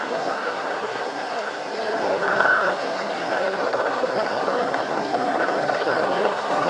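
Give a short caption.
Frogs calling in a steady, dense chorus, with short higher calls here and there.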